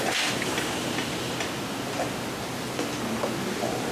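Paper handled at a table: a short rustle near the start, then faint, irregular small ticks and taps in a quiet room.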